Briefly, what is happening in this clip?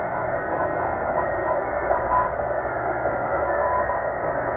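Morse code from the M12 Russian numbers station on a Tecsun H-501x shortwave receiver in upper sideband mode: a tone of about 1 kHz beeping in dots and dashes over steady, narrow-band static hiss, with a faint steady whistle above it.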